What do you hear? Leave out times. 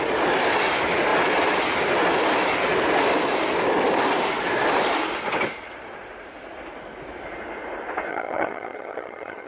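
Intercity passenger coaches rolling past at speed, their wheels running on the rails with a loud, steady rushing noise.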